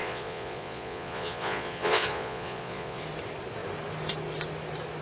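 A steel rule and scriber being handled against clamped metal work: a scraping rattle about two seconds in, then two sharp metal clicks near the end, over a faint steady hum.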